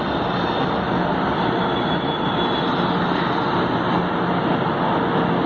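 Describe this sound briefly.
São Paulo Metro Line 3 train running into the station platform and slowing to a stop: steady rumble of wheels and motors.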